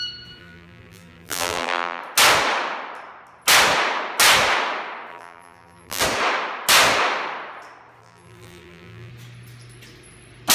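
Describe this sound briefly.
Pistol fired in pairs of quick shots inside an indoor range: sixteen shots in eight pairs.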